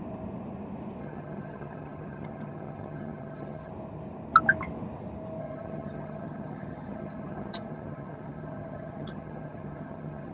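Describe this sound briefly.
Steady hum and rumble inside a high-speed train carriage, with a faint steady tone over it. A few sharp clicks or knocks cut through.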